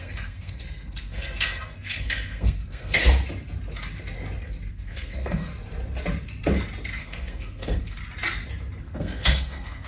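Metal clips and hooks of resistance bands and latch bar attachments clinking and clicking irregularly as the equipment is handled and swapped, with an occasional louder knock.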